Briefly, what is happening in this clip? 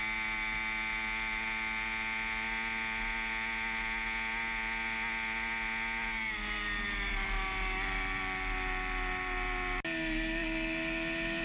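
BMW S1000RR inline-four motorcycle engine at high speed under hard acceleration, over wind noise.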